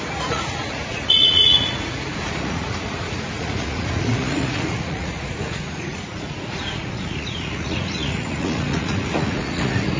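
Steady outdoor background noise with a short, loud, high-pitched toot about one and a half seconds in.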